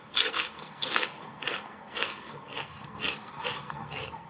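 A person chewing a mouthful of crunchy potato crisps close to the microphone: a steady run of crunches, about two to three a second, softening toward the end.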